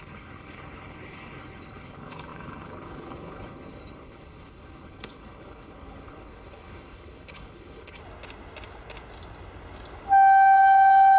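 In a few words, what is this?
diesel locomotive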